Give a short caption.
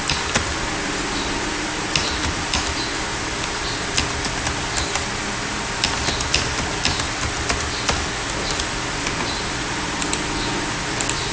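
Scattered clicks of computer keys and a mouse, single strokes spaced irregularly rather than fast typing.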